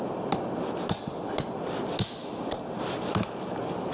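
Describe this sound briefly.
Small hatchet chopping a fallen birch branch.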